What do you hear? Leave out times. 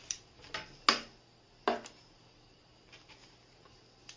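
Scattered clicks and knocks of fabric and small items being handled at a sewing machine, about seven in all.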